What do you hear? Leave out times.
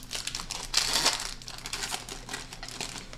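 Plastic wrapper of a Panini Mosaic football card pack crinkling and tearing as it is ripped open by hand.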